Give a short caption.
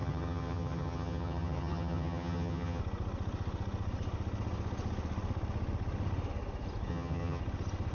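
Royal Enfield Himalayan's single-cylinder engine running at low speed through town.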